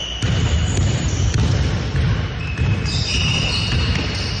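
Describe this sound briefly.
A basketball bouncing on a hardwood gym floor as it is dribbled and played, with players' footsteps on the court.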